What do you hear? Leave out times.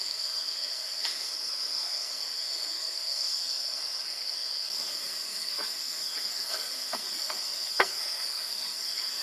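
Steady, high-pitched insect chorus, a continuous trill.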